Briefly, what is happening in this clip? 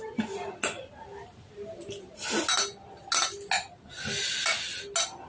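Metal spoon clinking against the inside of a drinking glass several times while fishing a lime slice out of it, with two short rushes of noise among the clinks.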